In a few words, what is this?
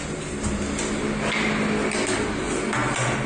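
drill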